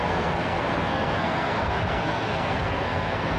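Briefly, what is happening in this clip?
Steady hiss of city expressway traffic on rain-wet pavement.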